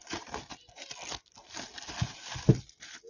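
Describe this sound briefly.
Clear plastic shrink wrap being slit with a box cutter and torn off a cardboard box: two short ripping strokes.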